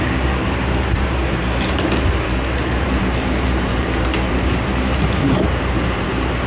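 Hands stuffing scallions and garlic into a raw whole chicken in a plastic colander: soft squishing of wet skin, with a few light knocks, the loudest about two seconds and five and a half seconds in, over a steady low hum.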